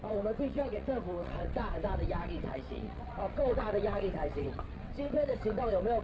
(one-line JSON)
{"title": "Chiang Kai-Shek Memorial Hall, Taipei City - Labor protests", "date": "2013-10-10 14:37:00", "description": "Shouting slogans, Labor protests, Lost shoe incident, Binaural recordings, Sony PCM D50 + Soundman OKM II", "latitude": "25.04", "longitude": "121.52", "altitude": "8", "timezone": "Asia/Taipei"}